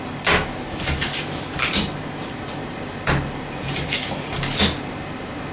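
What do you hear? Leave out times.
A tarot deck being shuffled and handled by hand.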